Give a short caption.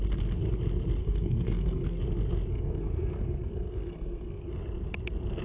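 Wind and road rumble on the handlebar-mounted camera of a moving road bike: a steady, loud rush, heaviest at the low end.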